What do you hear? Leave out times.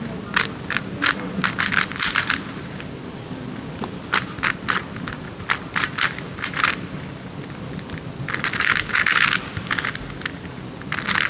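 A 3x3 puzzle cube being turned by hand: scattered plastic clicks of single layer turns.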